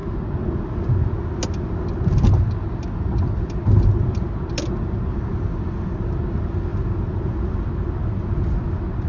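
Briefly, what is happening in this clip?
Car driving along a road: a steady low rumble of tyres and engine.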